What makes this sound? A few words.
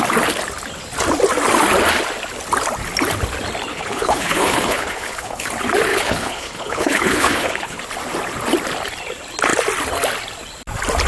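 kayak paddle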